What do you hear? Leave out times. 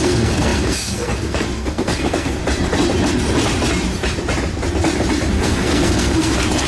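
HO scale model freight cars rolling past on model track.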